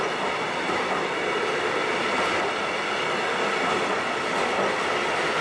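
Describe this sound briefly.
Container flat wagons of a long intermodal freight train rolling steadily past, the wheels on the rails making a continuous rumble with a steady high whine over it.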